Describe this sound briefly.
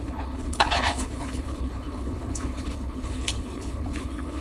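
Spoons and chopsticks scraping and clinking against a grill pan as food is scooped up, in scattered short strokes over a steady low hum.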